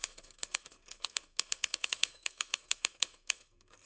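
Typewriter keys clacking in a quick, irregular run of sharp strokes, several a second, stopping near the end.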